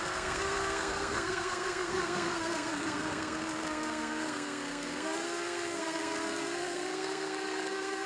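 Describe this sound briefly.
FPV quadcopter's brushless motors and propellers whining in flight, heard through the onboard camera, the pitch rising and falling with the throttle.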